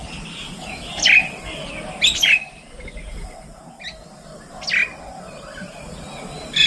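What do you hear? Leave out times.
Several birds calling.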